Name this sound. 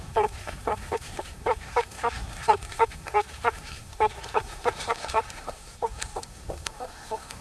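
meerkat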